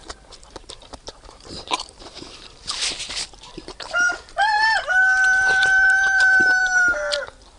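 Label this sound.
rooster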